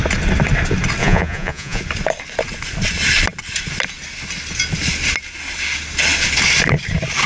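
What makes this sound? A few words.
fire truck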